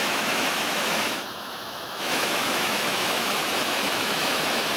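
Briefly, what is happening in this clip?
Waterfall rushing steadily as white water cascades through a narrow rocky gorge.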